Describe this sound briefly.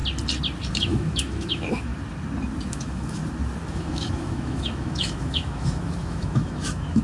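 Small birds chirping.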